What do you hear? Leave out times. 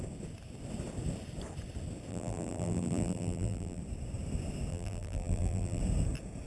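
Wind buffeting a harness-mounted camera's microphone in paraglider flight, a loud, uneven low rumble.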